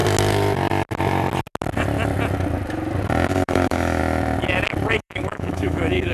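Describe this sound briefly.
Lifan 163FML 200cc single-cylinder four-stroke engine on a minibike, revving up and down as it is ridden, its pitch rising and falling again and again, with the sound cutting out briefly a few times. The owner suspects it is running lean under load.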